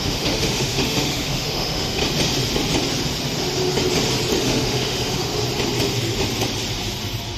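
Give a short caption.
Odakyu Line electric commuter trains passing close by, their wheels running on the rails in a steady, loud rush of noise.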